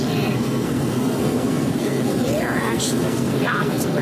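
Steady low drone of airliner cabin noise, engines and airflow, holding an even level throughout. A voice comes through briefly a couple of times in the second half.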